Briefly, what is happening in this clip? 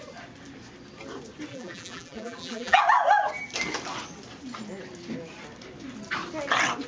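Young puppy barking in short bursts.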